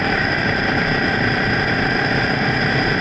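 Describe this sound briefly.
Motorcycle engine running as the bike is ridden.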